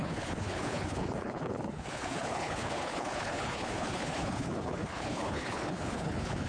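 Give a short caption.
FlowRider surf simulator: a sheet of pumped water rushing steadily up its padded ramp, loud and continuous, with wind buffeting the microphone.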